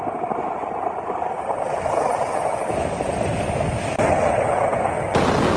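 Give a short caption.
Helicopter rotor and engine noise, a steady rushing drone.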